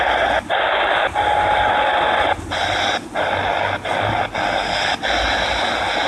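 Tecsun PL-398MP shortwave radio being tuned between stations on the 60-metre band: static hiss through its speaker, cut by short silences each time the DSP tuner steps to a new frequency. A faint steady tone sounds for about a second.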